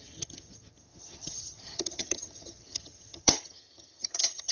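Plastic tackle box being handled and opened to its other side: scattered small clicks and rattles of plastic and loose tackle, with one sharp click about three seconds in.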